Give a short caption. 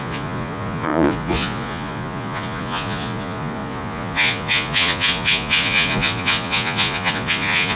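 Hand work on a pool cue's new leather tip and shaft.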